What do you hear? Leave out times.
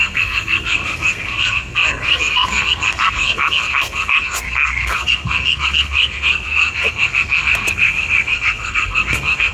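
A dense chorus of many frogs calling at once: a continuous mass of rapid, overlapping croaks.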